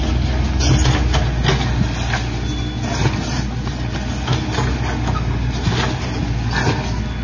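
Radio-controlled Volvo excavator and dump truck models: a steady low engine-like hum, with scattered clatters of soil and stones as the bucket tips its load into the truck bed and digs back into the pile. The loudest clatter comes about one and a half seconds in.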